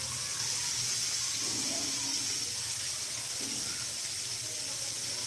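Marinated chicken pieces sizzling in hot oil in a frying pan: a steady, even high hiss.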